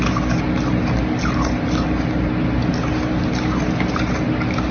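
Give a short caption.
Shaved ice chunks being chewed in the mouth: irregular crunching bites, with a steady low hum underneath.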